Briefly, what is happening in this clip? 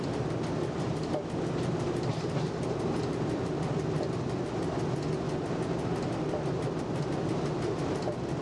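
Cab of an SNCF Z 5300 electric multiple unit running at speed: a steady rumble of wheels on rail under a low electric hum.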